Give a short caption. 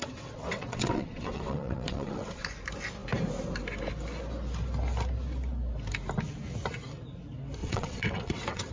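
Handling noise from cables and plugs being moved about on a work surface: scattered small clicks, taps and scrapes.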